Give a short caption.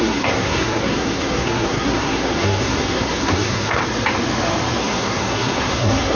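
Cabbage in egg wash frying in butter in a nonstick pan: a steady sizzle with a few light clicks.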